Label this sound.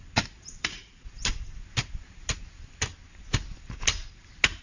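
chopping tool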